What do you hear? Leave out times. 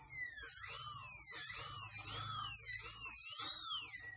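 Dental handpiece whining as it works on the front teeth.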